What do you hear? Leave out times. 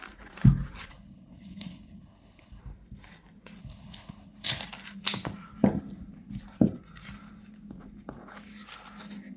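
A small knife cutting and scraping through a running shoe's fabric insole board and foam midsole, with the foam and fabric ripping apart under the hands.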